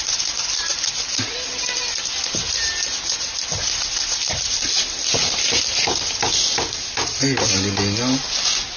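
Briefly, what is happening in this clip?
Small metal fishing lure rubbed back and forth by hand on fine 1000-grit sandpaper, a quick run of short scratching strokes: the finishing sanding that polishes the metal to a shine.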